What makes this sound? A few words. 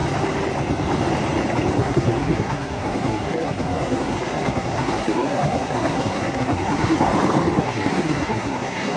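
train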